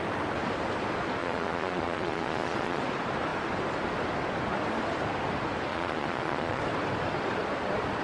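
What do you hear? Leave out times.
Steady rush of river water and wind.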